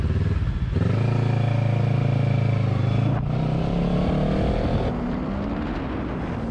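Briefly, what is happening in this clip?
Sport motorcycle engine running while riding in traffic, steady at low revs.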